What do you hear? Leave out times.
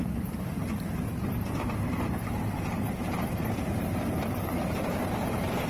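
Heavy snow-clearing truck engines running steadily, with a low hum.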